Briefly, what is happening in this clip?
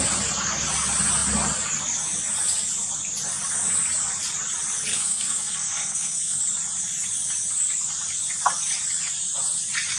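Steady high hiss of insects droning in the background.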